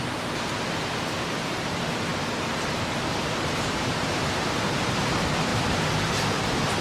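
Ocean waves breaking on a shore: a steady wash of surf that swells louder about five seconds in.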